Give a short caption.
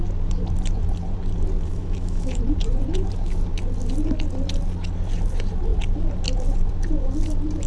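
Close-miked eating: wet, irregular smacking and chewing clicks of a mouthful of rice and curry, with fingers squishing and mixing rice on a steel plate, over a steady low hum.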